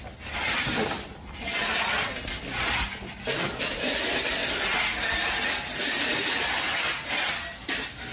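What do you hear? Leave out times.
Loose river stones clinking and crunching underfoot in irregular clicks as someone walks over a rock-edged drain.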